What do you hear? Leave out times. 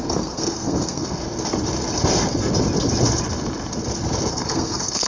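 Gelmerbahn cable-hauled funicular car running down its very steep track.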